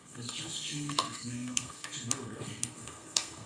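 A metal spoon clicking against a plastic bowl, about four sharp clicks spread out, the loudest near the end, with light rustling of a plastic snack pouch.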